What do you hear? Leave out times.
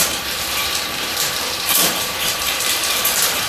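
Touring bike drivetrain turned by hand at the crank, the chain running steadily over a newly installed freewheel, with about half a dozen sharp clicks spread through it.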